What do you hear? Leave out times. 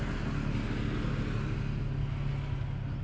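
A steady engine drone with a low hum underneath.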